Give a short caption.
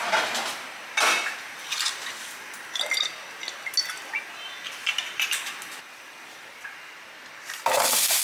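A few clinks and knocks of sauce bottles being handled on a countertop.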